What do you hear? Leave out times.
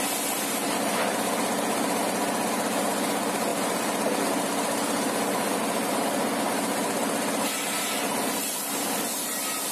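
Engine-driven circular saw bench running steadily while its blade rips a long timber plank lengthwise into boards, the engine's even drone under the high hiss of the cut.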